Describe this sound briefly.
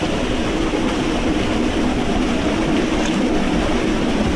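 Small waterfall splashing down between rocks into a pool: a steady, even rush of falling water.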